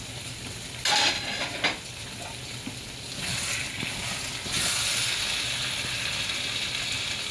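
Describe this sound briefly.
Stir-fried chicken and vegetables sizzling softly in a hot nonstick pan as metal tongs stir and lift them out.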